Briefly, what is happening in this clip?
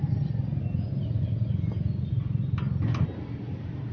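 Light metallic clicks of hand tools on the rocker arm and tappet adjuster of a Honda TMX155 pushrod engine as the intake valve clearance is set, a few scattered ticks with two close together late on. Under them runs a steady low motor-like rumble.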